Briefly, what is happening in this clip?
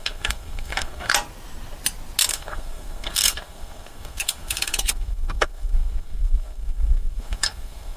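Ratchet wrench clicking and tool clinks on a Honda CB750 cylinder head while the spark plugs are taken out. The clicks are scattered.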